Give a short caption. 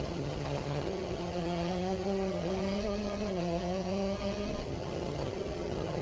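Onboard sound of a racing kart's engine running hard at high revs, its pitch dipping briefly several times and climbing back as the kart slows for corners and accelerates out of them.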